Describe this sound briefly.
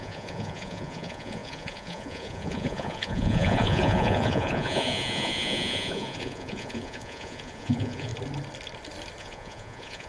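Underwater ambience.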